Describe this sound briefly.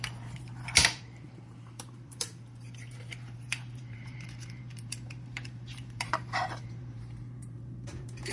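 Plastic wiring-harness connectors and a USB cable being handled and plugged in on a workbench.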